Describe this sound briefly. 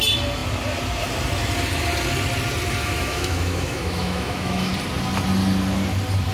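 Road traffic.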